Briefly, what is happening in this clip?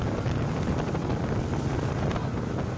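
Motorboat running fast on open sea: a steady engine drone under the rush of its wake and spray, with wind buffeting the microphone.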